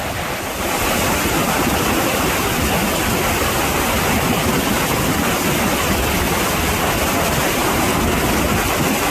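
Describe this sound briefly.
Mountain creek rapids rushing over flat rock ledges.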